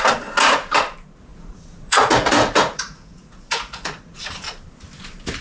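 Sharp clicks and clacks from hands working in a Cutler-Hammer CH circuit breaker panel, in several quick clusters, the loudest near the start and about one and a half seconds in.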